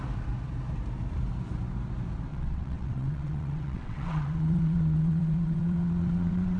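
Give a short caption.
BMW 5 Series sedan's engine accelerating under load over a heavy low road rumble.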